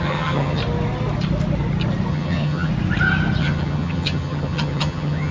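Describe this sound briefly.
Chickens clucking, with short sharp clicks scattered throughout, over a steady low hum.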